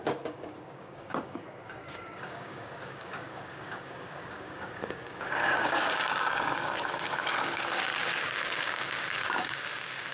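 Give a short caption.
Oil sizzling quietly around browned onions in a pan.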